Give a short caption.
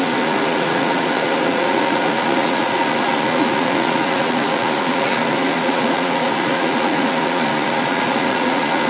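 Steady machine hum and hiss with several constant tones, like a running fan or appliance motor, unchanging throughout.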